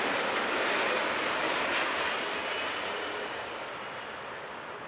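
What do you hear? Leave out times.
Jet noise from a low Boeing 787-9 airliner on landing approach, its engines at approach power.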